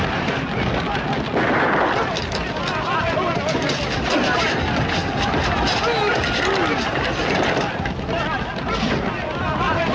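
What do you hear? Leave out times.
Film soundtrack of a struggle beside a fire: a steady rush of noise, with about four sharp bangs.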